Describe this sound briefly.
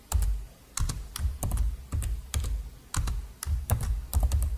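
Typing on a Mac computer keyboard.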